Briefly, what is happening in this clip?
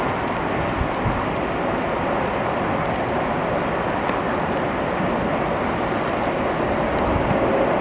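Class 66 two-stroke V12 diesel locomotive approaching at the head of a container train.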